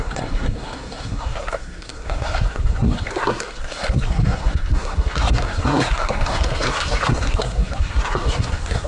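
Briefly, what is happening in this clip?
Wind buffeting the microphone in uneven gusts, with water splashing in the shallows.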